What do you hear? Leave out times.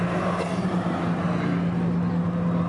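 Sports-car engines running as cars drive slowly past.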